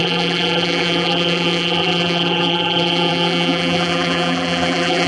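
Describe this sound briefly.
Small outboard motor running steadily, driving the boat along at speed.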